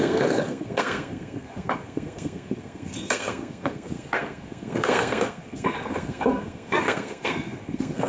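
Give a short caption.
Clatter and scraping from a vehicle driveshaft being handled on a concrete floor, with several sharp metal knocks at irregular intervals.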